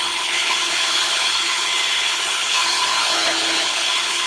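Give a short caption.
Angle grinder with a carving or abrasive disc running steadily and grinding into oak, a high motor whine over a rasping hiss.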